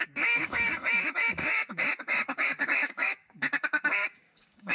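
Mallard duck calls blown by hunters: a string of loud quacks, about three a second, then a quicker run of short clucks about three and a half seconds in, and one more quack near the end.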